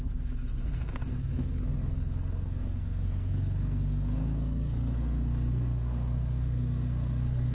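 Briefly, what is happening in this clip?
Small outboard motor running on a folding boat under way.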